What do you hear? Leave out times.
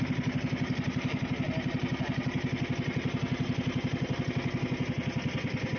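Engine of a motorized outrigger boat (banca) running steadily at cruising speed, loud and close, with an even rapid firing beat.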